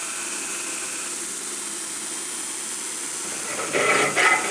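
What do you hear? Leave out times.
Belt grinder running, its abrasive belt grinding the steel hammer head with a steady hiss.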